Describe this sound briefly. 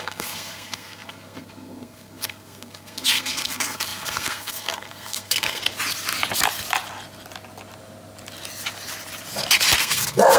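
Thick paper and card pages of a handmade junk journal being turned and handled, rustling and flapping in short, irregular spells.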